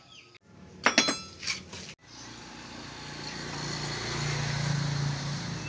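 Broken ceramic floor-tile pieces clink and ring against each other in a quick run of sharp knocks about a second in. After that a steady mechanical hum grows louder for a few seconds.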